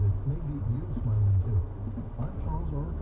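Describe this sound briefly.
Jeep engine running low in first gear on a muddy downhill trail, its pitch rising and falling, with scattered knocks and rattles over the bumps.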